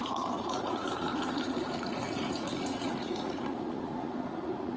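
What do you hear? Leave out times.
Water poured in a thin stream into a ceramic mug of black coffee, splashing and frothing steadily.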